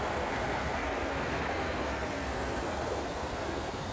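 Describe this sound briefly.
A creek running steadily over rocks between snow banks and ice shelves, making an even rushing sound.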